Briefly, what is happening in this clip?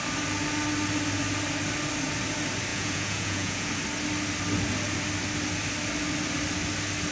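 Automatic bus-wash gantry running on a bus: rotating brushes and water spray give a loud, steady hiss over a low, even machine hum.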